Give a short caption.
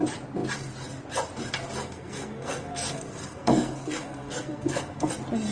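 Silicone spatula scraping and stirring cumin seeds and ground garam masala around a nonstick frying pan as the spices roast, in repeated short scraping strokes.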